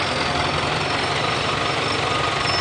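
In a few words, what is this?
tractor engine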